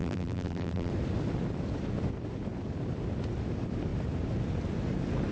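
Wind buffeting the microphone over the steady rush of water along a sailing yacht's hull while under way.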